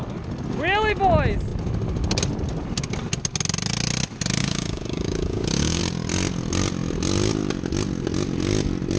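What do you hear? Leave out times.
Quad bike (ATV) engine running close by.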